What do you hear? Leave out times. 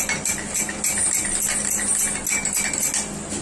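A spoon stirring rose syrup into milk in glass mugs, clinking rapidly against the glass.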